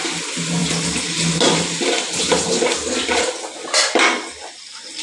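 A metal spoon stirring and scraping an onion-tomato masala in a metal kadai, clinking against the pan several times, with a sizzle of frying under it that dies down in the second half. The masala is frying after ginger-garlic paste has gone in.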